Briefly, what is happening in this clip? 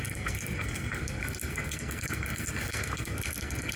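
Homemade PVC hydraulic ram pump running.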